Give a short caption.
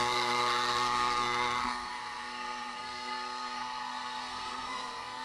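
Small two-stroke engine of a motorized bicycle running under way.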